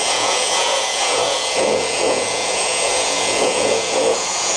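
Cordless drill spinning a cup bristle brush against galvanized steel scupper flashing: a steady abrasive scrubbing with a high motor whine, scuffing the shiny factory finish rough so torch-down bitumen will bond. It cuts off right at the end.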